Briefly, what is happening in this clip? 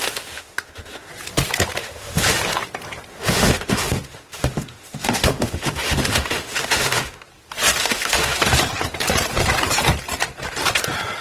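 Foil pouches and drink cans being handled and rummaged through in a cardboard box: dense rustling, crinkling and knocks in irregular bursts.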